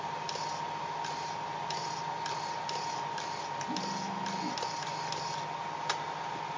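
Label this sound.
RC servo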